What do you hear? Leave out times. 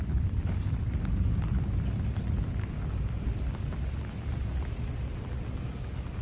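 Light rain with wind rumbling on the microphone and scattered ticks of falling drops.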